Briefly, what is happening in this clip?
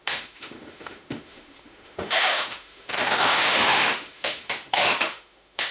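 Cardboard boxes and plastic bags being handled while packing for a move: a run of sharp scrapes, rustles and knocks.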